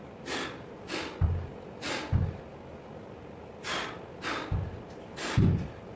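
A person exercising takes sharp, forceful breaths, about six in quick succession, during renegade-row push-ups. Four dull low thuds come in between as the dumbbells are set back down on the floor mat; the loudest is a little before the end.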